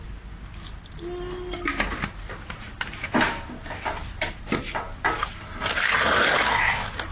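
Liquid latex poured into a bucket of wet cement mortar, then a trowel stirring and scraping the mortar against the plastic bucket. A few sharp knocks come first, and the scraping is loudest from about five and a half seconds in.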